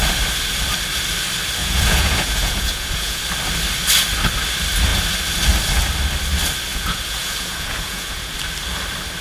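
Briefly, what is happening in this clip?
Gusty wind from an approaching hurricane buffeting the microphone in low rumbles over the steady hiss of rain.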